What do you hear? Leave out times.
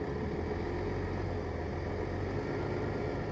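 MCI D4000 coach's Detroit Diesel Series 60 engine running.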